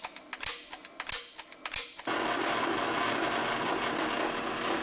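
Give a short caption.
About half a dozen sharp clicks of a centre punch marking a piece of steel angle iron.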